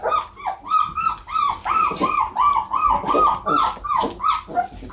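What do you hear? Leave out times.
Young Labrador puppies squeaking and whimpering as they play together.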